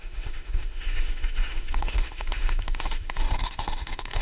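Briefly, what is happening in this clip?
Orbea Rallon full-suspension mountain bike ridden fast down a dirt trail: tyres rumbling over the ground, with rapid rattles and knocks from the bike over bumps.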